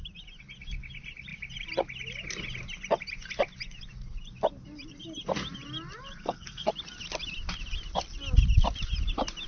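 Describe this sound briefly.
Domestic hen clucking over and over in short clucks, with higher chirping at times.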